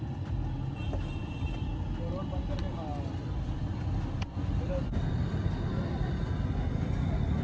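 Steady low rumble of street traffic, with voices in the background and a few sharp clicks near the middle.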